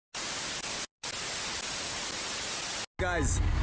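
Burst of TV-style white-noise static used as a transition effect, with a brief dropout about a second in and a sudden cutoff just after three seconds. A man's voice over street traffic follows.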